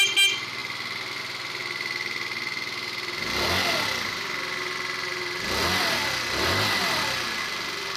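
Two short horn beeps, then a 2012 GMW Jet Classic scooter's 49cc four-stroke engine, bored out with a 50 mm big-bore kit, idles and is revved three times with the throttle. It shuts off near the end, followed by a small click.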